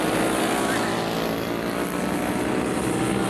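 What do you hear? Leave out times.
Vintage racing go-karts with flathead four-stroke engines running at speed around the track, several engine notes overlapping in a steady drone.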